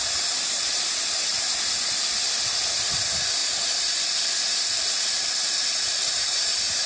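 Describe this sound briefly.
Steady hiss of propane flowing from a 20 lb tank through a refill adapter into a 1 lb disposable propane cylinder.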